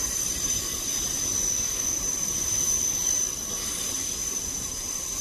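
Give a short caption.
Steel wheels of a Great Western Railway Intercity Express Train squealing on the curved platform track: a steady high-pitched squeal over the rumble of the moving train.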